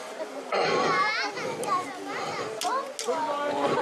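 High-pitched children's voices shouting and chattering, starting about a second in, with two short sharp clicks near the end.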